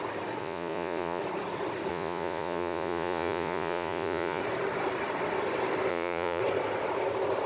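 MTR M-Train car running on the Island Line, heard from inside the car: a steady rumble of wheels on rail and running gear, growing slightly louder.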